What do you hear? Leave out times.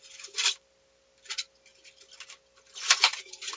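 Styrofoam packing being pulled and broken away from a band saw.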